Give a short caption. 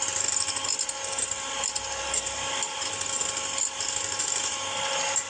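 Electric hand mixer running steadily, its twin wire beaters whipping egg whites into stiff meringue in a glass bowl, with frequent light clicks and rattles of the beaters against the glass.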